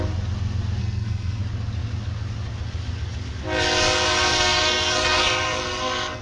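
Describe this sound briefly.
Diesel freight locomotives led by a Kansas City Southern unit passing close, their engines rumbling as they come up, with the lead unit's multi-note air horn sounding three blasts: long, short, long, the short one the loudest. The rumble eases as the locomotives go by and the cars follow.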